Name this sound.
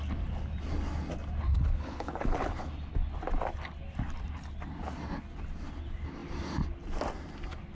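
handling noise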